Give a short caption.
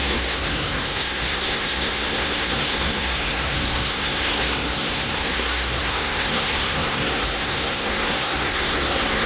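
Large multirotor crop-spraying drone flying and spraying, its propellers making a loud, steady drone with a high whine.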